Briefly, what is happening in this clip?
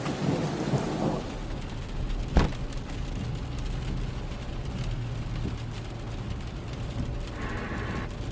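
Rain falling steadily.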